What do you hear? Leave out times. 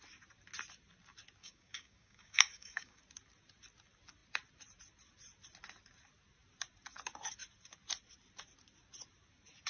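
Small sheet of origami paper being folded and creased by hand: faint, scattered crinkles and ticks.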